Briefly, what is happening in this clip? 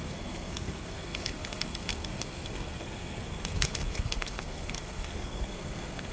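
A squirrel chewing a piece of fruit held in its paws, making quick wet crunching clicks that come in runs.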